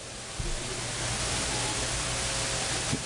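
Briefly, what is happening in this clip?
A steady hiss.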